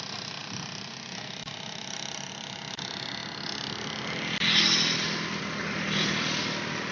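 Road traffic with motorcycles, and one motorcycle passing close about four and a half seconds in, its engine swelling and then fading.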